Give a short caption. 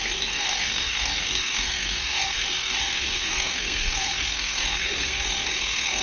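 Mountain bike rear freehub (Gulo hub) buzzing with a fast, even ratchet of pawl clicks as the wheel coasts in a bike stand, slowly fading as the wheel spins down.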